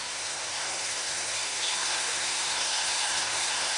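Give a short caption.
Corded circular saw running and crosscutting a 2x6 board, cutting off two short pieces.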